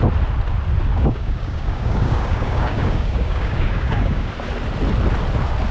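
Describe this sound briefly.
Wind buffeting the microphone with a heavy rumble, over small harbour waves washing and splashing against the rocks at the water's edge.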